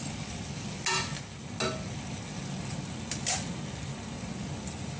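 Steel ladle clinking against a metal mesh strainer and the pot as cooked basmati rice is spooned in. There are three sharp, ringing clinks, about one, two and three and a half seconds in, over a steady low background hiss.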